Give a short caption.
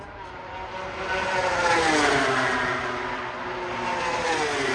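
MotoGP race bikes, high-revving four-stroke engines, passing at speed.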